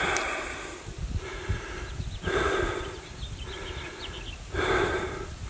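A hiker's heavy breathing, a run of long breaths in and out, each under a second, from exertion while climbing. A low rumble runs underneath.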